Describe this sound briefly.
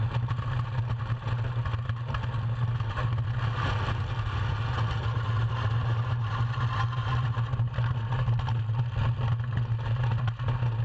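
Iceboat sailing at speed across lake ice: a steady, loud low rumble of the runners on the ice, mixed with wind noise on the hull-mounted camera.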